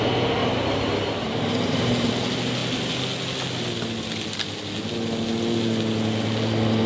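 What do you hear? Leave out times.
Miele S7 upright vacuum cleaner switching on.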